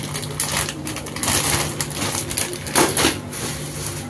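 Thin plastic bread bag crinkling and rustling as it is handled, with one sharp, louder crackle about three seconds in.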